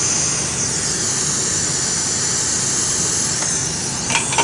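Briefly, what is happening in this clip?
Hot air rework station blowing with a steady hiss while a flash drive's USB connector is desoldered from the board.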